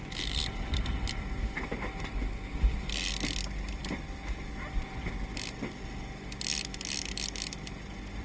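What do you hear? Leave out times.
Small outboard kicker motor running steadily at trolling speed, a low even drone.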